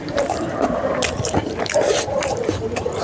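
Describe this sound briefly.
Close-up eating sounds: a person chewing mouthfuls of rice and pork curry with many short wet smacks and clicks, along with the fingers scraping and squishing rice on the plate.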